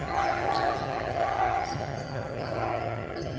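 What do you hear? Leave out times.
A basketball being dribbled on a hardwood gym floor during play, repeated thuds under a steady mix of players and spectators calling out and talking.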